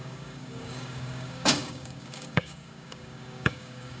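Basketball shot on asphalt: a loud knock of the ball hitting the hoop about one and a half seconds in, then two sharp bounces of the ball on the pavement about a second apart.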